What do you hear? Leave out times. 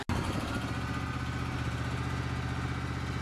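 P&H T150 truck crane's diesel engine running steadily.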